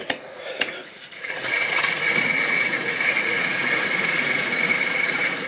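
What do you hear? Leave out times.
A model railway train running on its track: the locomotive's small electric motor whines steadily under the running noise.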